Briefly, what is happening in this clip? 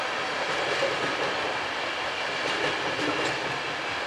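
Locomotive-hauled passenger train passing on electrified track, the wheels of its coaches clattering over the rail joints.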